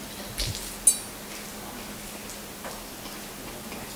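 A few light clicks and knocks, one with a short metallic clink about a second in, over a steady low hum.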